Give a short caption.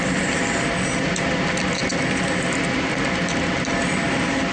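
A person chewing a mouthful of baked chicken, with a few faint clicks, over a steady low hum of room noise.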